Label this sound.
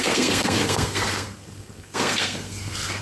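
spoon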